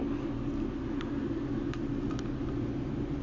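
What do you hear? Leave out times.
Grey kitten purring with a steady low rumble while being stroked on the head, a sign she is relaxing under the touch.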